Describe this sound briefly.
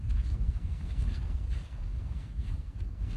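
Strong gusty wind buffeting the microphone.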